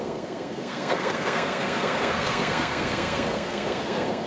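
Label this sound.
surf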